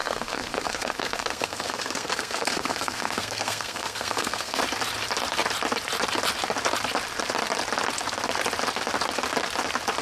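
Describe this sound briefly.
Steady rain, a dense patter of drops.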